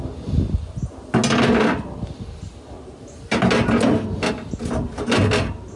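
Metal pellet-grill cooking grates being set back in the grill and slid into place: clanking and scraping of metal on metal in four bursts, the first about a second in and the rest close together in the second half.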